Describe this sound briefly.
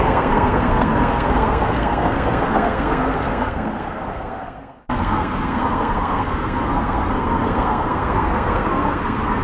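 Busy road traffic: a steady wash of car engines and tyre noise.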